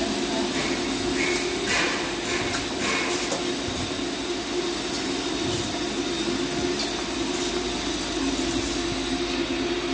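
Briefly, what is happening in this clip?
Steady mechanical hum of building-site machinery, with scattered knocks and clatter throughout and faint voices.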